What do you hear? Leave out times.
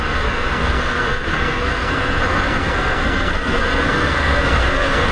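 Can-Am Renegade ATV running under way over a dirt forest track, its engine mixed with heavy wind rumble on the helmet camera's microphone.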